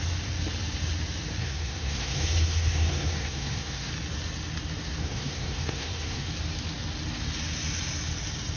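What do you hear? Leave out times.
Steady sizzling from a beer can chicken cooking on a hot gas grill while it is brushed with white barbecue sauce. The sizzle holds an even hiss throughout.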